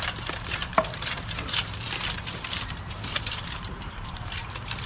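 Sparring with practice swords: scattered knocks of weapons striking, with one sharp hit about a second in, over a steady low rumble.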